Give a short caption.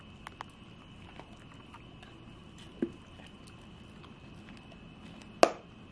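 Welsh corgi licking and nibbling a dried-meat treat.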